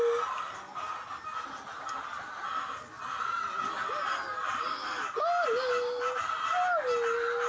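Three drawn-out whining animal calls, each with a short rise and fall in pitch and then held steady: one right at the start and two close together near the end. A faint steady high tone runs underneath.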